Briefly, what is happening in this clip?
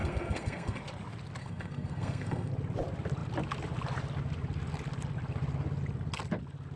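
Engine of a motorized outrigger fishing boat running steadily with the boat under way.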